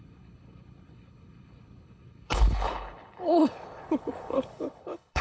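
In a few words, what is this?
gunshot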